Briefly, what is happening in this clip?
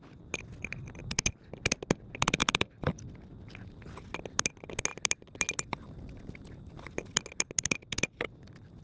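Steel cold chisel scraping and clicking against a rusted nut as it is pried round, with loose rust grating. The roughly 100-year-old nut is spinning freely off its bolt.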